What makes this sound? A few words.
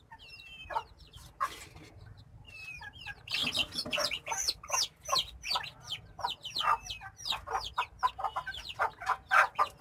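chicken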